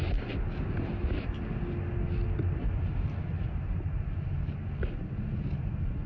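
Automatic car wash machinery heard from inside the car's cabin: a steady low rumble, with a few knocks, the loudest about half a second in.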